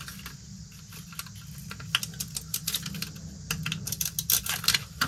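Banknotes, coins and paper envelopes being handled on a table: a run of light, irregular clicks and rustles.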